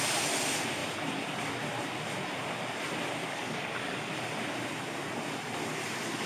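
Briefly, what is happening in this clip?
Small artificial waterfall splashing down a rock wall.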